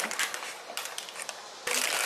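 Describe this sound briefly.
Kitchen work at a sink.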